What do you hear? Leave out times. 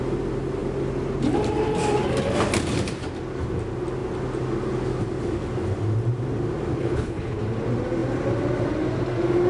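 Inside a Konstal 13N tram, a Tatra T1-type car.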